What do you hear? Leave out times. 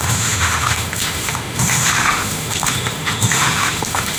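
Hand mixing raw anchovies with wet ground-coconut paste in a stainless steel pan: faint, soft squelching with a few light clicks.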